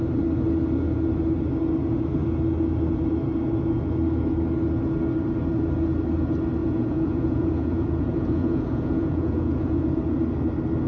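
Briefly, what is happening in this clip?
Cabin noise aboard a Boeing 737-800 in its climb after takeoff: the steady, loud rumble and hum of its CFM56 turbofan engines and airflow, with faint tones above it that drift slowly in pitch.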